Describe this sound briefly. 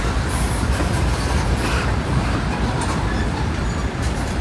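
Freight train of tank cars and covered hopper cars rolling past close by, a steady rumble of wheels on rail.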